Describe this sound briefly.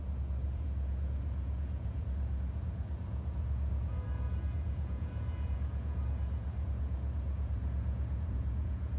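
Diesel locomotive approaching slowly, its engine giving a steady low rumble.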